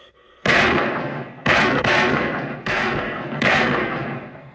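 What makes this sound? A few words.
gunshot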